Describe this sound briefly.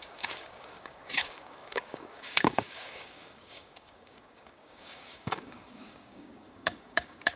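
A fixed-blade knife carving a wooden stick.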